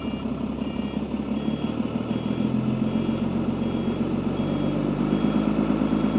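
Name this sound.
backup alarm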